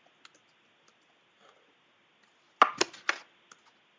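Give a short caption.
A few short clicks over faint hiss.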